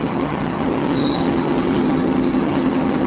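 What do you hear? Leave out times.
Interior running noise of a 1992 Flxible Metro transit bus under way: the Cummins L10 diesel engine and Voith automatic transmission drone steadily under road rumble and cabin rattle, with a few brief high squeals.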